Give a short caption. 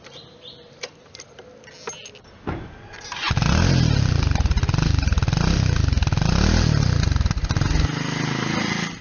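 A few faint clicks and handling noises.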